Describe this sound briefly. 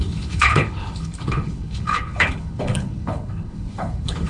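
A red PowerTwist link V-belt being handled and worked onto a blower fan pulley by gloved hands: irregular clicks and light knocks of the belt links against the pulley.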